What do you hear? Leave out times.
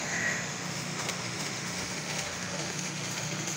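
Steady rain falling, a dense patter of small drop ticks.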